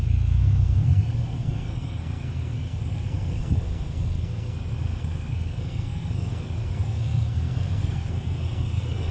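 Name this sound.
diesel locomotive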